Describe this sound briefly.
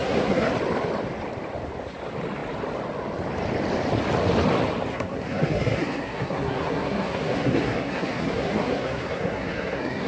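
Small waves washing up and breaking on a sandy beach.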